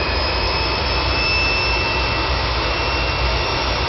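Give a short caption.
Klimov VK-1 centrifugal-flow turbojet running, a loud rush with a high whine.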